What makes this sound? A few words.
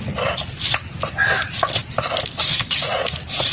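grinding garlic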